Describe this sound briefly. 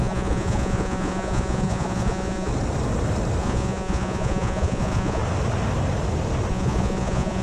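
PC-9 turboprop engine and propeller running steadily in flight, with heavy wind rush over a wing-mounted camera.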